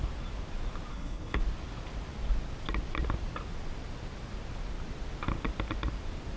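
Scattered light clicks and taps of gloved hands handling a dirt bike that is not running, including a quick run of about six clicks near the end, over a low rumble.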